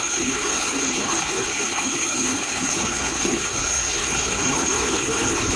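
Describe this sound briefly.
Bathroom sink tap running steadily, with a few small splashes as hands scoop water onto a face.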